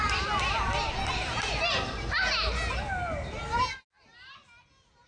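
Children shouting and playing, many high voices calling over one another, with adult chatter mixed in. The sound cuts off abruptly about three and a half seconds in.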